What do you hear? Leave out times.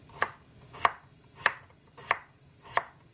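Kitchen knife chopping vegetables on a wooden cutting board, a long run of sharp, regular strokes.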